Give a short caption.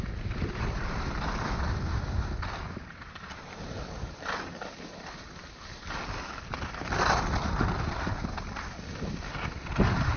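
Wind buffeting a GoPro Hero 6 action camera's microphone while skiing downhill, with skis hissing and scraping over packed, chopped-up snow.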